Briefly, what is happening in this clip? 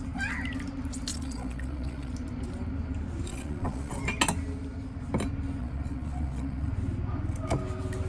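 Food being prepared.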